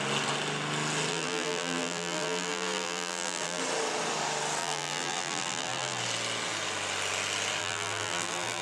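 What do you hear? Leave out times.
Naturally aspirated Minneapolis-Moline pulling tractor engine, open stacks, revving loud under load against the weight sled.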